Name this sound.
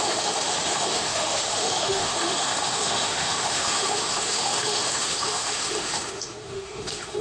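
running water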